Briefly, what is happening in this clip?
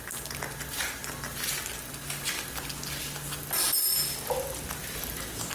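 Kitchen handling sounds as tomato paste goes into a frying pan of meatball sauce: scattered light clicks and knocks of a spoon against the pan and the paste container.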